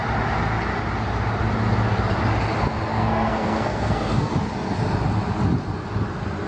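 Ivanovets truck crane on a KAMAZ chassis driving past on a road: its diesel engine running with a steady low drone under tyre and road noise.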